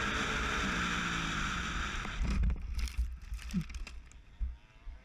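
Honda CRF250R dirt bike's single-cylinder four-stroke engine running under way, with wind buffeting the helmet microphone. About two and a half seconds in, a heavy thump and a clatter of scraping and knocking as the bike goes down in a fall. The engine is no longer heard afterwards.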